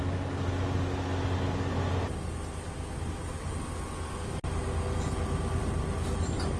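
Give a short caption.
FS D145 diesel shunting locomotive's engine running with a steady low drone.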